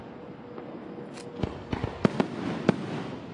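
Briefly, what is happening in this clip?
Aerial fireworks going off: a dozen or so sharp bangs at uneven intervals over a continuous crackle of bursting stars.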